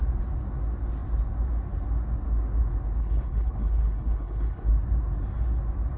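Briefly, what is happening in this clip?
Steady low rumble of a parked car's idling engine, heard inside the cabin.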